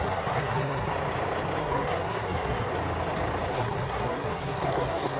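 Semi-truck tractor's diesel engine running steadily at low speed while manoeuvring, heard from inside the cab as an even, low drone.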